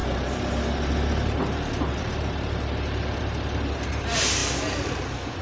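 Bus engine running with a steady low drone, heard from inside the saloon; the uploader reckons its exhaust is slightly burst. About four seconds in, a short sharp hiss of air from the air brakes, lasting under a second.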